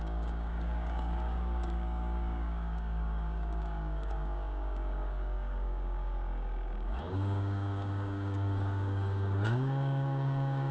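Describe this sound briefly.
Electric motor and propeller of a HobbyKing MX2 foam RC plane, heard from a camera inside the plane, whining steadily.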